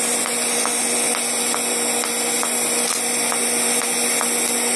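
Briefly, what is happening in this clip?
Pulsed TIG welding arc from a Migatronic PI200 inverter.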